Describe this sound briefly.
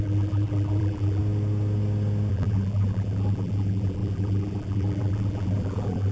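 Jump plane's engine drone heard from inside the cabin.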